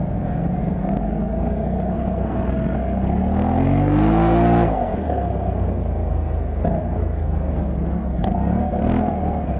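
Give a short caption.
ATV (quad bike) engine running under load over a rough dirt trail, its revs rising and falling with the terrain.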